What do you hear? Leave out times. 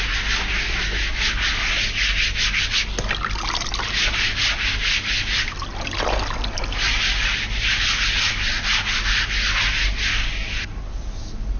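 A wet cloth rubbed hard back and forth across a floor: a steady rasping scrub in quick strokes.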